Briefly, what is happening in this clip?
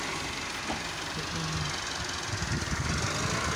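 Diesel engine of a Belarus tractor with a front-end loader, running steadily as the loader lifts a bucket of straw.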